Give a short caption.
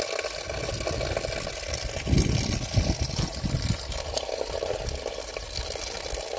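Water pouring and trickling steadily from a spring pipe and hose, with uneven low rumbling that comes and goes underneath.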